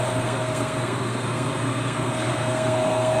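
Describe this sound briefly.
Steady hum of a running machine.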